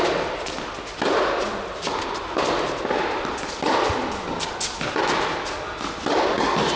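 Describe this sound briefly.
Tennis rally.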